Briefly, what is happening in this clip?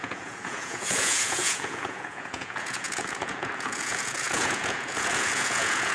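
A dense, unbroken barrage of fireworks and firecrackers going off from many places at once, crackling and banging without pause.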